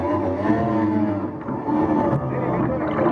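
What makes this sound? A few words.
outboard engine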